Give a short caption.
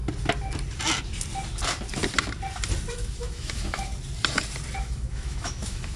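Small Christmas gift mailboxes being handled and shifted on a metal store shelf, giving many short clicks and knocks over a steady low rumble.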